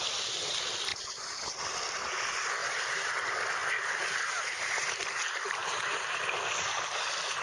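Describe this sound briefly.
Water rushing and splashing down a waterslide flume around a sliding rider, a steady loud rush heard right at the water.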